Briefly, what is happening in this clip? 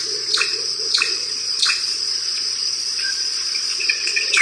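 Forest ambience: a steady high insect drone with birds chirping and giving short rising whistled calls now and then.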